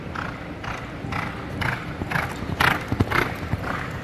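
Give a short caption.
Horse loping on soft arena footing.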